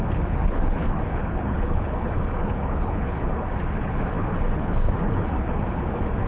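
Steady road and engine noise of a car travelling at about 75 km/h, heard from inside the cabin through a dashcam's microphone, with a few faint clicks.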